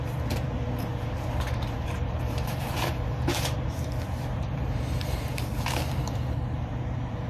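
Plastic lure packaging being handled: crinkling and rustling of a soft-plastic bait bag and card packaging, with a few louder crackles about three and five and a half seconds in, over a steady low background hum.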